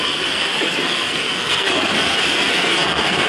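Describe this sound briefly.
Small waterfall pouring into a river pool, a steady rush of water.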